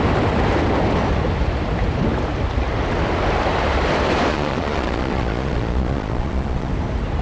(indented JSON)
{
  "title": "雙口, Lieyu Township - At the beach",
  "date": "2014-11-04 10:21:00",
  "description": "Sound of the waves, At the beach\nZoom H2n MS+XY",
  "latitude": "24.44",
  "longitude": "118.23",
  "altitude": "4",
  "timezone": "Asia/Shanghai"
}